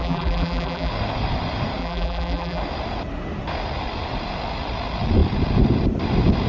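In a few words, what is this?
siren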